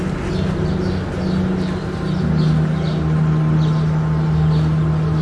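Small birds chirping again and again, two or three calls a second, over a low steady drone that drops to a lower pitch about halfway through.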